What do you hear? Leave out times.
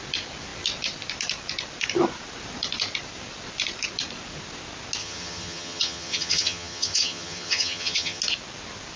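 Small die handled close to the microphone with long fingernails.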